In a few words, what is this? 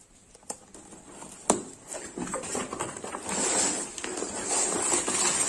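plastic wrapping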